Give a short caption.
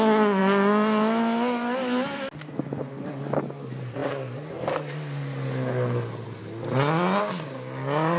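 Rally cars passing one after another, their engines revving up and down through the gears.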